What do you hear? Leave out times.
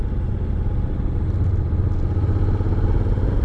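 Honda NC750's parallel-twin engine running steadily under way, mixed with a heavy low rumble of wind and road noise on the rider's microphone.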